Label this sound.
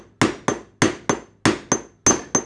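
hammer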